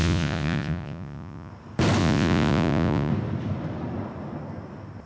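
Black Cat Neon Diablo 5-inch, 60-gram consumer aerial shells going off: two loud booms about two seconds apart, each dying away in a long rolling echo.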